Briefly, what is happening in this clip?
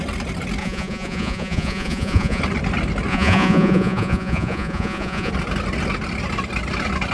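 Motorboat engines running at slow, idle-speed pace, a steady low rumble.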